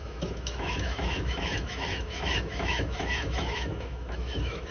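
Wire whisk stirring thick sausage gravy in a metal skillet, scraping the pan in repeated strokes that begin about half a second in.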